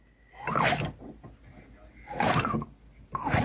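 Old Poulan chainsaw engine turned over by hand three times to check for spark, each a short spin of about half a second, about a second apart.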